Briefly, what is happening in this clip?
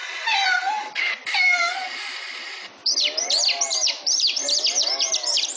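A string of short animal calls: rising and falling meow-like cries, chirps and squeaks.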